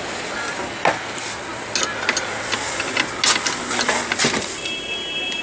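Screwdriver and loose parts clicking and tapping against the sheet-metal chassis of an amplifier being taken apart: one sharp click about a second in, then a scatter of lighter ticks and taps. A faint steady high tone comes in near the end.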